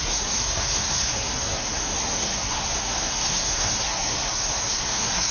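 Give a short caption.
Steady outdoor street noise: a constant hiss over a low rumble of traffic.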